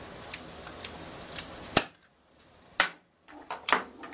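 Clicks and clatter of metal hand tools, an air blow gun and pliers, handled and set down on a wooden workbench, about seven sharp knocks with the loudest about two seconds in.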